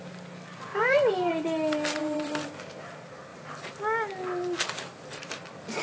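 A golden retriever puppy giving two drawn-out whining howls. The first, about a second in, rises briefly and then slides down in pitch for nearly two seconds; the second, shorter and of the same shape, comes about four seconds in.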